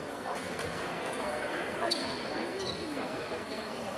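Sounds of a basketball game in a gym: a basketball bouncing on the hardwood floor and sneakers squeaking, with a sharp squeak about two seconds in. The voices of players and spectators carry on underneath.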